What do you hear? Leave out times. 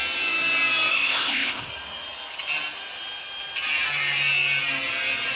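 Cordless angle grinder cutting into a sheet-metal electrical enclosure, a steady loud whine with a gritty hiss.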